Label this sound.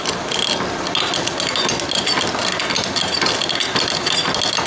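lathe drilling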